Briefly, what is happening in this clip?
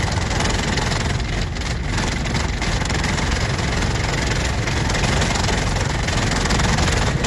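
Steady engine and road noise heard from inside a moving vehicle's cab.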